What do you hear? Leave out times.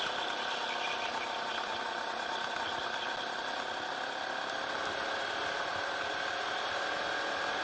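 Rental go-kart's engine running under load, recorded onboard, its pitch slowly rising and falling as the revs build on the straights and drop into the corners.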